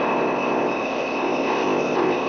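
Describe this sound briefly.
R160 subway train pulling out of an underground station: running noise of wheels and cars with a steady high-pitched squeal through most of it.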